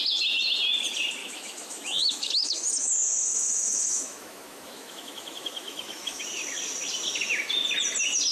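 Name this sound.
bird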